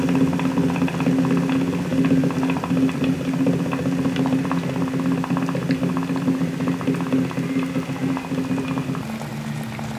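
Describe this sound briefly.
A glowing-hot metal ball sizzling and bubbling as it cooks into whatever it rests on, with a steady stream of small crackling pops.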